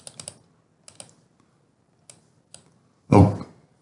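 Computer keyboard and mouse clicks: a quick run of about four clicks, then a few scattered single clicks.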